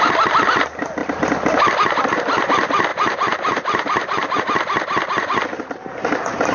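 Airsoft rifle firing full-auto: rapid, evenly spaced shots with a mechanical whir. There is a burst of about a second, then a longer one of about four seconds starting about one and a half seconds in, and a short one near the end.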